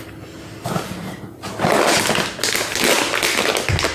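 A plastic sweets bag crinkling and crackling as it is picked up and handled, a dense run of crinkles lasting about two seconds in the second half.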